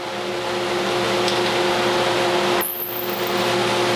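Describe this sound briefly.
Drill press running and boring into a laminated wood propeller blank, with a couple of brief high squeals.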